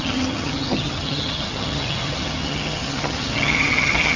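A few faint light clicks of small tools handled on a wooden board, then, about three and a half seconds in, a small animal's steady, high, rapidly pulsing trill.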